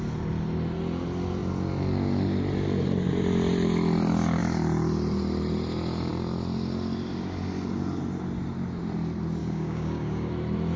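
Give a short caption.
Small single-cylinder four-stroke racing engine, a Briggs & Stratton Animal, running laps of a small dirt oval.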